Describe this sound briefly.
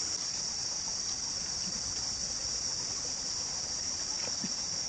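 A steady, high-pitched chorus of insects droning throughout.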